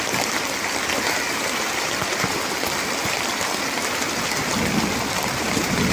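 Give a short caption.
Heavy rain falling steadily on a tomato field, an even hiss of rain with no let-up.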